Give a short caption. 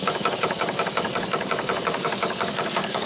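Stuart 5A model steam engine running steadily under steam, its beats coming in a fast, even rhythm.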